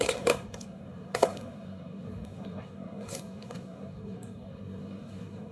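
Spoon mixing chopped vegetables in a stainless steel bowl: a few scattered metal clinks and knocks, the loudest about one and a half seconds in, over a steady low hum.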